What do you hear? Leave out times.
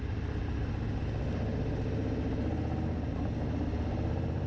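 Harley-Davidson Milwaukee-Eight V-twin motorcycle engine running under way, its low note swelling and easing a few times as the throttle opens and closes.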